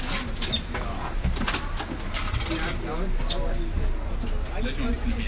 Public Bus, Koblenz, Deutschland - Bus to main station Koblenz
Two stations, from Löhr Center to main station, in a bus. Friday afternoon, people are talking.